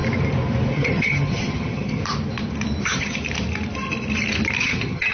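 Small baked clay pots and broken clay pieces clinking and rattling against each other as a hand turns them over in a heap, with scattered sharp clicks.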